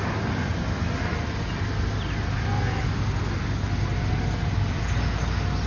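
Small drone's motors and propellers humming steadily, picked up by its own onboard camera, with a rush of air noise.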